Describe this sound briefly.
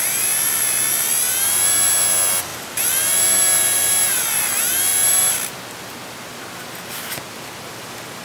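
Salvaged CD-drive spindle BLDC motor whining as it spins up. Its pitch rises and falls as the speed is varied through the resistance of a hand across the control wires.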